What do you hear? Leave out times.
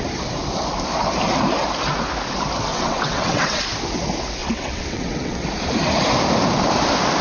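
Small sea waves breaking and washing up a pebble beach.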